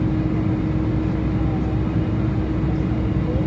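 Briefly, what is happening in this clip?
Steady drone of a Boeing 747-400 taxiing at idle thrust, heard inside the cabin: a constant mid-pitched hum over a low rumble.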